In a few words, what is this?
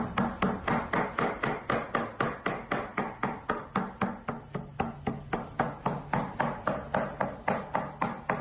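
cleaver chopping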